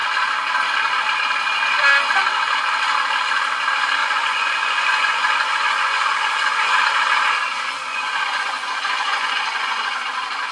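Class 37 diesel engine sound from a LokSound v5 sound decoder, running steadily through the small speaker of an OO gauge model locomotive. It sounds thin, with no deep bass, and eases slightly about seven and a half seconds in.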